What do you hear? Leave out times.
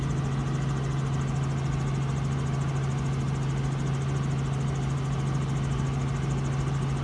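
Helicopter in flight, heard from inside the cabin: the engine and rotors make a loud, steady drone with a strong deep hum that does not change.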